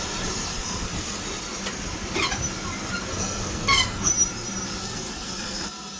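Railway carriages rolling past close alongside, a steady rumble and rattle with short squeaks from the wheels and running gear around two and a half and four seconds in. The noise drops about six seconds in as the last carriage clears.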